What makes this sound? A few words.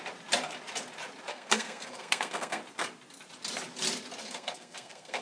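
slot machine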